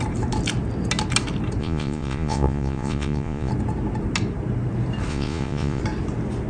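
Last drips of gizzard cooking liquid falling through a metal mesh sieve into a glass bowl, with scattered faint ticks and light clinks over a steady low hum.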